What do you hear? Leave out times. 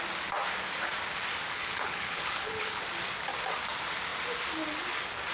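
Fried rice with meatballs and egg sizzling in a wok while a metal spatula stirs and scrapes through it, with sharp clicks of the spatula against the pan.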